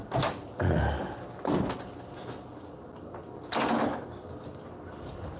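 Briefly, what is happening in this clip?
Doors being opened and pushed through.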